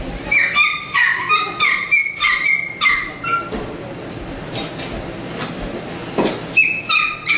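A small dog yapping in quick, high-pitched barks: a run of about eight, then three more near the end.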